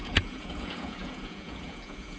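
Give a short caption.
Steady running water from the aquarium's circulation, a continuous splashing trickle.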